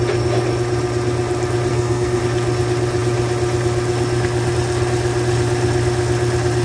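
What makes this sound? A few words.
ladle stirring pot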